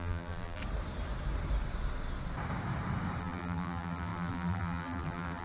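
Steady low rumble of a car's engine and tyres heard from inside the cabin while pulling into a parking space, then, about two and a half seconds in, a sudden change to the steady hiss and hum of road traffic outdoors.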